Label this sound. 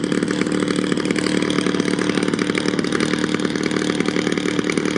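model airplane engine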